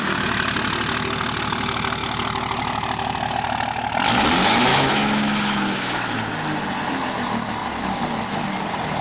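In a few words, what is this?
diesel truck engine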